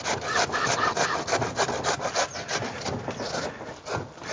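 Radish being prepared by hand for a salad: rapid rhythmic rasping strokes, several a second.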